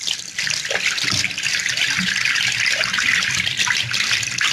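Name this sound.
water tap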